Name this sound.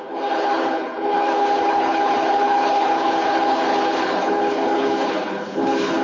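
train horn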